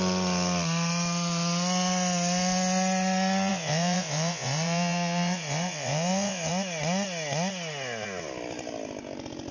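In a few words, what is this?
chainsaw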